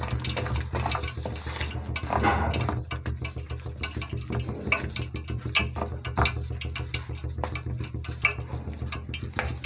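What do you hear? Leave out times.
Metal spoon stirring a wet flour-and-buttermilk batter in a steel bowl: a quick, uneven run of scrapes and clinks against the bowl.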